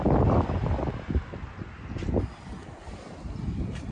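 Wind buffeting the phone's microphone: irregular low rumbling, with a strong gust in the first second.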